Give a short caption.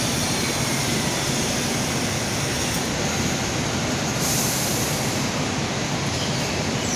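Hong Kong Light Rail Phase 1 tram pulling away from the platform and receding, with a faint falling whine over a steady low rumble.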